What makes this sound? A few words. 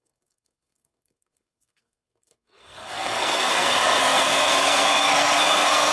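heat gun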